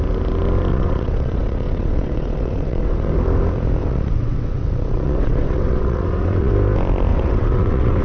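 Yamaha NMAX 155 scooter's single-cylinder engine running under way, under a steady rumble of wind and road noise. Its pitch climbs between about four and seven seconds in as the scooter speeds up.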